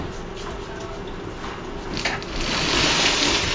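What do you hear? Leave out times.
Heavy wooden cabinet being manhandled on a hand truck: scraping and a few knocks.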